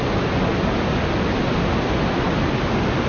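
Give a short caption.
River whitewater rushing and churning over rocks in a set of rapids: a loud, steady, unbroken rush of water with plenty of low rumble in it.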